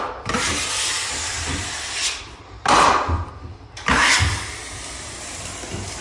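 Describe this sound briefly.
A wide drywall taping knife scraping and smoothing joint compound across a drywall wall in about half a dozen long strokes, each starting with a sharp scrape.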